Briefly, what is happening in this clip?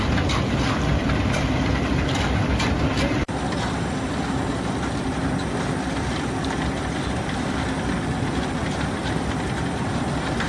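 Concrete pump truck's engine running steadily while it pumps concrete out through the boom hose.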